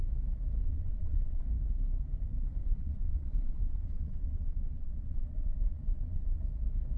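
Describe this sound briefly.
Car rolling slowly over a cobblestone street: a steady low rumble from the tyres and running gear.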